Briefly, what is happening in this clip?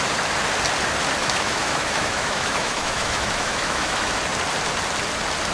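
Steady heavy rain with thunder.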